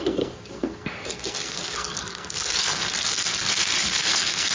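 Clear plastic wrap crinkling as a film-wrapped plastic food container is handled, after a few light clicks in the first second. The crinkling grows louder about two and a half seconds in.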